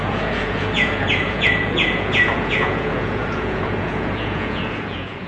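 A bird singing a quick run of about six falling whistled notes, followed near the end by a fainter run, over steady background noise.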